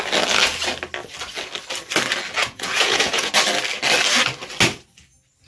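Latex 260 modelling balloon squeaking and rubbing as it is bent and twisted into a circle, then bursting with one sharp pop about four and a half seconds in.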